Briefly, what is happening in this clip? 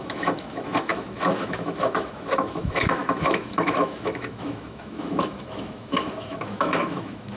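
Ratchet wrench clicking in irregular runs, with small metal knocks, as it loosens the threaded fill plug on a rear differential.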